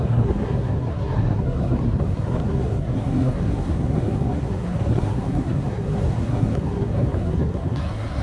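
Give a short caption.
Heavy wind buffeting on the microphone of a camera moving along a road, a steady low rumble.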